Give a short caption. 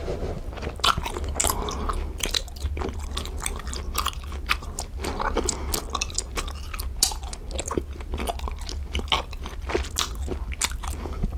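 Bubblegum being chewed close up.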